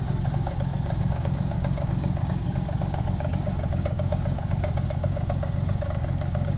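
An engine running steadily at idle close by, a low hum with a fast, even ticking over it.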